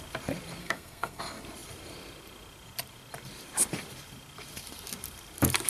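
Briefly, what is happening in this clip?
Light clicks, taps and a short scrape of steel knife parts being handled and pressed under a hand press, seating a ceramic detent ball in a frame-lock knife's lock bar.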